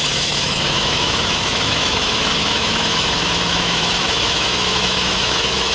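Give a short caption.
Sawmill band saw running steadily.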